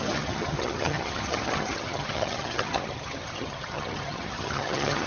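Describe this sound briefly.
Sea waves washing on the shore.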